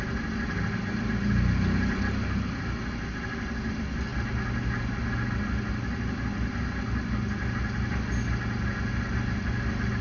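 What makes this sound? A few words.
race car engine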